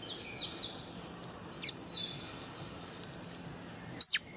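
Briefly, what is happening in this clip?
Birds chirping and trilling in many short, high calls.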